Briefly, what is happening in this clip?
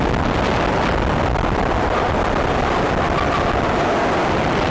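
Go-kart engine running hard, heard from an onboard camera on the kart, mixed with wind buffeting. The recording is so loud it stays pinned near full scale and sounds distorted.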